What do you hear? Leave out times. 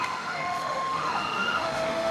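Crowd of fans cheering and shouting, with many high voices calling out over one another.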